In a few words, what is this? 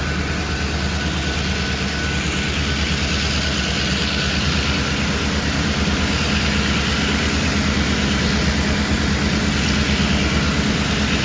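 locomotive engine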